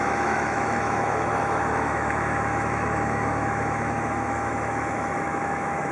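Cessna CitationJet's Williams FJ44 turbofans idling on the ramp: a steady rushing hiss with a constant whine.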